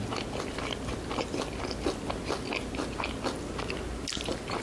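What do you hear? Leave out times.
Close-miked chewing of tteokbokki.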